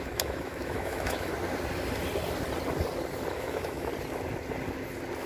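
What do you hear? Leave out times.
Steady noise of wind and sea water lapping against shore rocks.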